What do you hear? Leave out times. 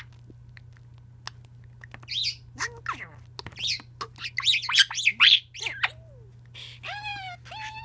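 Budgerigar chattering.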